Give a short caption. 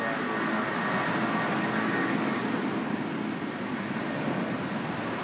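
Airbus A330-323 departing, its two Pratt & Whitney PW4000 turbofans running loud and steady.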